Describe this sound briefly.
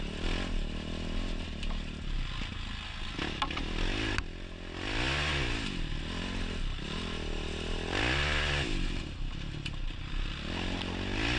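Yamaha YFZ450 quad's single-cylinder four-stroke engine running hard, its pitch rising and falling again and again as the throttle is opened and closed.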